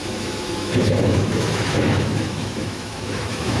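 An automatic 20-litre water-bottle filling and capping machine running with a mechanical rumble and hiss. The noise swells suddenly about a second in and again about two seconds in, as the air-driven machinery works.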